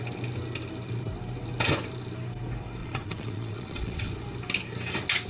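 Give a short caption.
Clear plastic shrink-wrap being peeled and torn off a phone box, with scattered sharp crinkles and crackles.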